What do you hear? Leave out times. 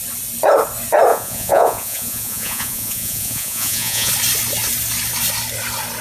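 A dog barking in short clusters of two to four sharp barks, about a dozen in all, as it snaps at spray from a garden sprinkler. The spray hisses faintly between the barks.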